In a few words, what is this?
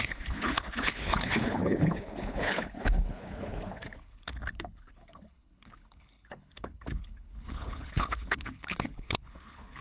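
water splashing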